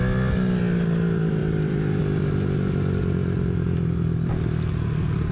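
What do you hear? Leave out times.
Small-displacement minibike engine running at part throttle and easing off as the bike slows.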